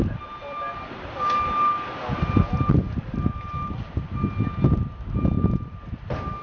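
Vehicle backup alarm sounding, a repeated high beep of steady pitch, over irregular low rumbling.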